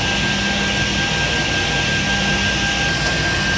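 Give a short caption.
Giben automatic edge banding machine running.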